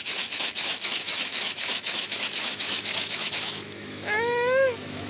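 Dry cat food shaken in its bag, a fast rattling rustle lasting about four seconds after a few quick clicks, to lure a cat out. About four seconds in comes one short, meow-like call that rises then falls.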